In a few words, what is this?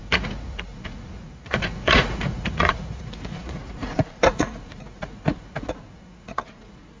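spray can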